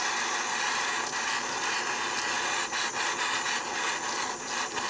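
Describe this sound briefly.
Small gas blowtorch.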